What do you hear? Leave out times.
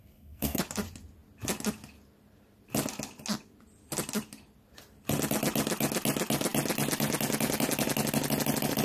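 Microcosm M17 1.6cc model hit-and-miss petrol engine being hand-started: a few scattered clicks and pops as the flywheel is flicked and the carburettor is finger-choked to draw in a priming charge.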